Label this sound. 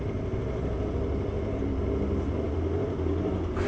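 motorcycle engine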